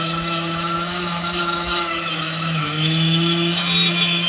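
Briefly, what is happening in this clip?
Miller 2500 high-speed grain mill running, grinding rye into whole-grain flour: a steady motor hum with grinding noise over it.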